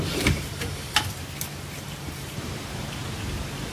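A few light clicks from small plastic model-railroad switch-stand parts being handled at a workbench, the sharpest about a second in, over a steady low hum.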